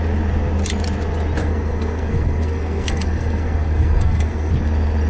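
Steady low hum of a running motor vehicle engine, with a few sharp light clicks.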